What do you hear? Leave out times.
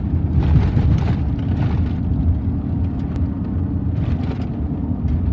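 Steady low road and engine rumble of a moving car, heard from inside its cabin, with a few brief thumps scattered through it.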